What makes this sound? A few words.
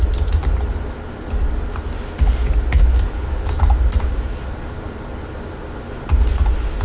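keyboard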